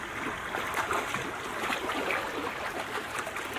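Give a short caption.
Water splashing and trickling in a continuous, irregular patter of small crackles.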